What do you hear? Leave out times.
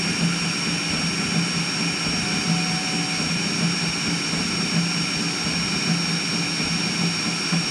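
A high-speed crossed-gantry 3D printer running, its stepper motors and cooling fans making a steady whir with a fluttering low hum from the fast print moves.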